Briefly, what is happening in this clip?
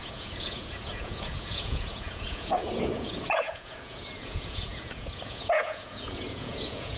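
A dog barking a handful of times.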